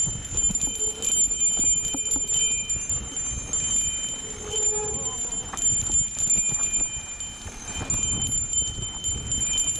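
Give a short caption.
Mountain bike riding down a dirt singletrack: tyres rumbling over the dirt while the chain and frame rattle and knock over the bumps, with wind on the microphone. A thin steady high whine runs underneath.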